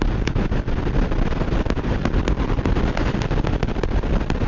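Indian Chief Bobber's 116 cubic-inch V-twin running steadily at highway cruising speed, mixed with wind rush on the microphone and scattered irregular sharp clicks.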